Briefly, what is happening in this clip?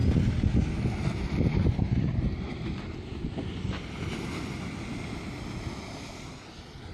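Wind buffeting the microphone over a Toyota Hilux 3.0 D4D pickup's diesel engine as it drives off through mud and shallow water, fading as it moves away.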